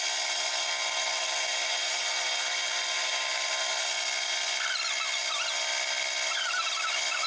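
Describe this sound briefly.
Nichols milling machine running steadily as an end mill takes a facing pass across brazed-in silicone bronze, the table fed by hand crank.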